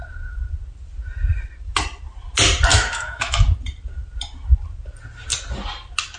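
Farrier's rasp working a horse's front hoof: a handful of sharp, irregular scraping strokes, the loudest about two and a half seconds in.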